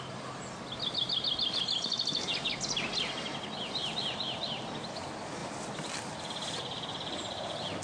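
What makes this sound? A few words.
animal calls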